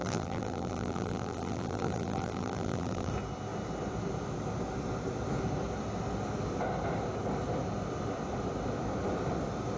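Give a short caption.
R32 subway train running through a tunnel, heard from inside the front car: a steady, loud roar of wheels on rail and running gear, with a low steady hum under it for much of the run.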